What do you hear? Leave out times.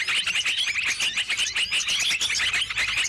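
Bird-lure recording of yellow-vented bulbuls (trucukan) calling: a dense, unbroken chorus of many overlapping high chattering calls, loud throughout.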